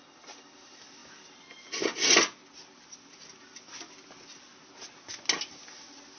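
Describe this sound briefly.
A ferret rummaging among trash and a plastic bin: scattered light clicks and knocks.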